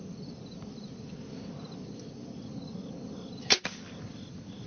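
A hunting bow firing a single shot: one sharp, loud crack of the released string about three and a half seconds in, as the arrow is loosed at a groundhog at close range.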